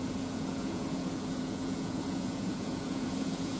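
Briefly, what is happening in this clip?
Sliced pork sizzling steadily in a frying pan, over a steady low hum.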